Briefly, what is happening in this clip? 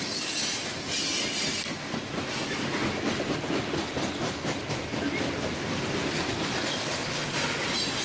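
Loaded coal hopper cars rolling past on steel rails: a steady rumble of wheels with rhythmic clacking as the wheel sets cross rail joints, and a high wheel squeal.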